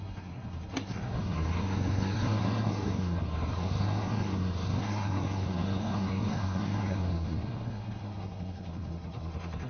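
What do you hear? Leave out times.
Kubota Bultra B10 mini tractor's three-cylinder diesel engine running, its speed repeatedly falling and rising as the throttle is moved.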